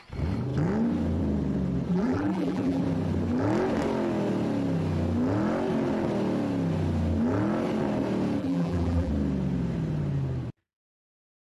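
Car engine revved repeatedly over a low idle, about five blips that each climb in pitch and settle back down; the sound cuts off suddenly near the end.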